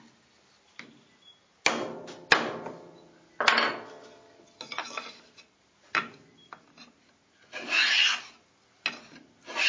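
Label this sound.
hand plane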